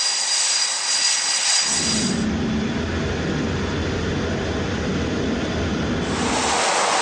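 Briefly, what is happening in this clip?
Jet engines of F/A-18 Super Hornet aircraft running on a carrier deck.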